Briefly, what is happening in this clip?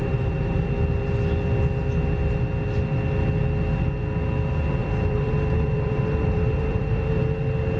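Pesa Dart ED161 electric multiple unit running at speed: a steady rumble of wheels on the track under the whine of its traction inverters and motors. One whine tone rises slowly in pitch, with a steady higher tone above it.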